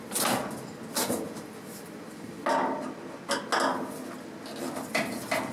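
Hands working at the top of a Whirlpool top-load washing machine while its screws are taken out: about half a dozen scattered clicks and knocks of parts being handled.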